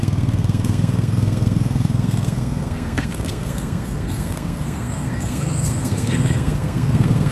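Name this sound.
engine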